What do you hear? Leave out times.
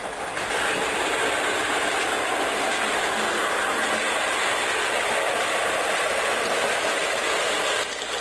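OO gauge model train running past on the track.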